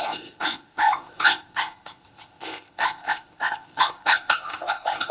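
Yorkshire terrier barking in a run of short, quick yaps, about three a second.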